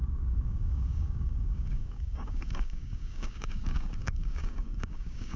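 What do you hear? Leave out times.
Airflow buffeting the microphone of a paraglider pilot's harness-mounted camera in flight, a steady loud low rumble.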